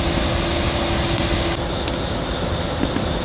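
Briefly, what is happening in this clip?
Crickets chirping in a steady, continuous trill, with a low hum in some stretches and occasional light clicks.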